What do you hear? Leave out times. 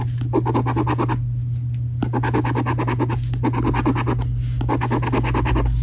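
A coin scratching the latex coating off the panels of a paper scratchcard: quick rasping back-and-forth strokes, in runs broken by short pauses as it moves from panel to panel.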